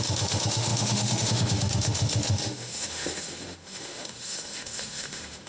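Sewing machine stitching fast through a bag's waterproof fabric and zipper strip, running steadily for about three seconds and then stopping. A faint low hum carries on after it.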